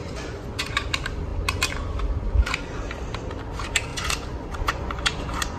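Light, irregular plastic clicks and taps as AA batteries are pressed into the battery compartment of a plastic RC remote control and its lid is fitted.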